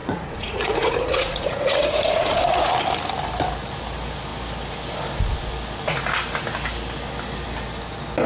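Liquid poured into a glass container, the filling sound rising steadily in pitch over a couple of seconds as it fills. A few light clicks follow, then a sharp knock and a short voiced sound near the end.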